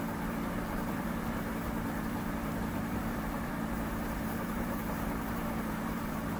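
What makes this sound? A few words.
background hum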